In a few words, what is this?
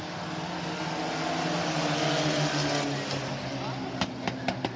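race truck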